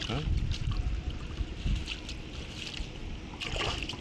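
Shallow water sloshing and splashing around a cast net as it is handled at the surface, with scattered small splashes and one sharper splash near the end.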